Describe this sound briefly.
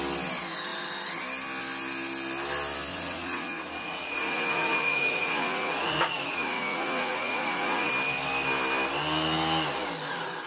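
Angle grinder with a cutting disc shaving a spinning wooden cylinder on a drill-driven homemade lathe, a dense steady grinding.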